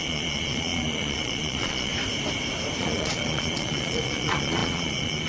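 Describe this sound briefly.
Crickets or other night insects trilling steadily at several high pitches at once, with a few faint clicks.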